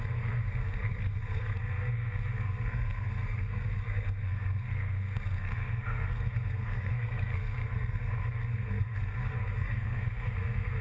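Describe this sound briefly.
Steady low engine drone, holding the same speed and loudness throughout.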